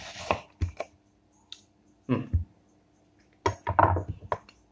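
Kitchen knife cutting through a ripe mango's skin and flesh, a short scraping slice at first, then a few scattered clicks and knocks of the blade and fruit being handled.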